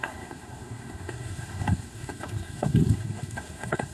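Beef and onions dusted with flour sizzling in a frying pan over a wood fire, frying the flour, with a few sharp knocks as a wooden spatula stirs and strikes the pan, the loudest near the end.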